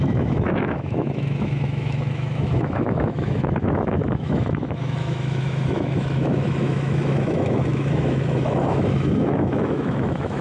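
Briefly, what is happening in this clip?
A motor vehicle's engine running steadily while on the move, a low even hum, with wind buffeting the microphone.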